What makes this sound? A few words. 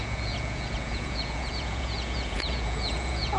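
chicken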